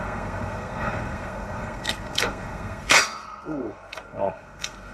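Steel press parts clinking on a motorcycle wheel hub set in a shop press, with one loud ringing metal clang about three seconds in, followed by short scrapes and a few light clicks.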